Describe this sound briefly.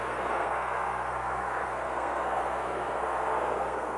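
A motorboat running at speed across open water.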